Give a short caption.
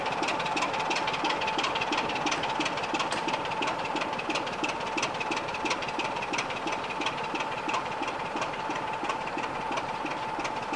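Class 26 diesel locomotive's Sulzer six-cylinder engine running with a fast, even clatter and a steady high whistle over it, growing slowly quieter.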